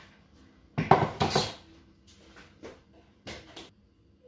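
Stainless-steel cookware clanking and clattering: a burst of loud clanks about a second in, a few lighter knocks, then two more clanks past the middle.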